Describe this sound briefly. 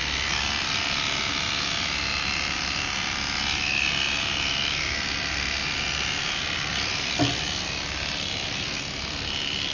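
Electric grooming clippers running steadily as they shave through a dog's long coat.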